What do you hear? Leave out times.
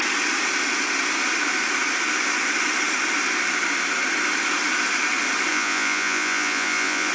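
A few plastic knocks and clatters as the food processor's bowl and lid are handled.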